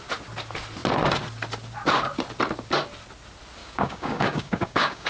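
A run of light clicks and knocks of hard plastic as stacked Milwaukee Packout tool boxes are handled.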